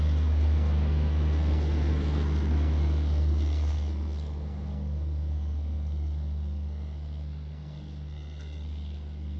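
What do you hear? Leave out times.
Indian Railways Garib Rath express coaches rolling past close by, with a steady low drone under a rushing rumble of wheels.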